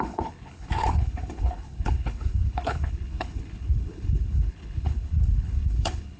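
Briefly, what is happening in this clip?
Plastic clicks and taps from hands handling a small plastic toy washing machine and its hose.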